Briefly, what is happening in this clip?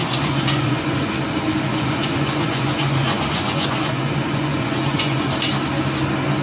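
Tap water running into a ceramic bathroom sink as makeup brushes are washed and scrubbed on a silicone cleaning pad.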